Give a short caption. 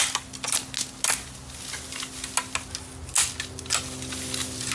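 Pruning shears snipping at a green bamboo pole, trimming off its side shoots: about ten sharp clicks and snaps at irregular intervals.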